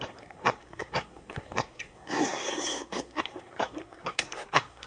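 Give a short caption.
A man chewing and crunching mouthfuls of rice and seasoned vegetable side dishes: a dense run of wet smacks and crunches.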